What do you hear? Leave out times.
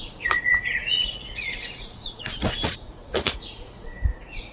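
Small songbirds chirping over and over in the background.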